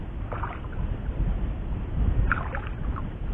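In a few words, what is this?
fish splashing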